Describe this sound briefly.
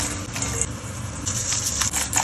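Kitchen knife scraping and cutting potatoes and artichokes over a cutting board, with light knocks of the blade on the board, over a steady low hum.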